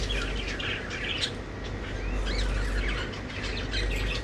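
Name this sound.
birds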